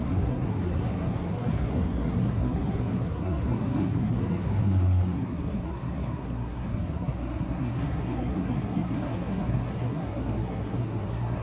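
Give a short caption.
MTR M-Train electric multiple unit running through a tunnel and braking into a station: steady motor and wheel noise whose motor tones fall in pitch as it slows.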